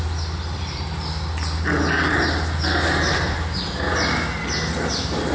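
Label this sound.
puppy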